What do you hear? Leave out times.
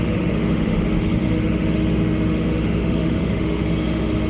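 John Deere 75D excavator's diesel engine running steadily under hydraulic load, heard from inside the cab. A few sharp knocks stand out over it, from the steel track chain being worked by the bucket.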